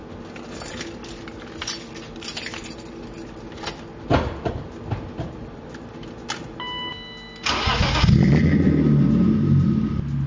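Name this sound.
car exhaust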